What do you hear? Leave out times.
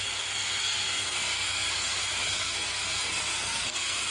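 Cordless DeWalt impact driver driving self-drilling screws through a van's sheet-metal roof.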